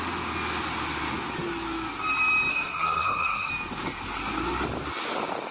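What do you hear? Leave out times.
Wheel loader's diesel engine running under load and changing pitch as the machine pushes and carries sand.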